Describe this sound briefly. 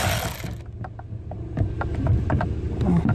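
Cordless drill-driver with a 7 mm socket running in two short bursts.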